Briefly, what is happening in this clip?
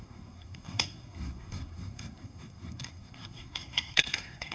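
Serrated steel table knife sawing through a paw-shaped filled pancake on a ceramic plate, with the knife and fork scraping and clicking against the plate.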